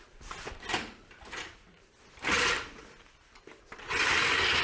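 Metal scraping and knocking from the MGB's steering shaft being pulled forward out of its coupling: a few short scrapes, a louder scrape about two and a half seconds in, and a longer scrape of over a second near the end.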